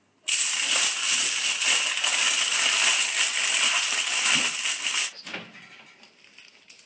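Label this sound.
aluminium foil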